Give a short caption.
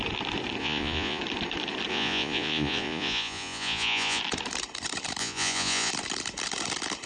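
Orange Float ground fountain firework spraying sparks with a continuous hissing crackle.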